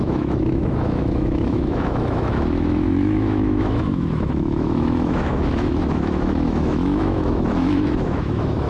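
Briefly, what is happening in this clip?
KTM 450 EXC-F's single-cylinder four-stroke engine running under way on a dirt trail, its pitch rising and falling as the throttle opens and closes.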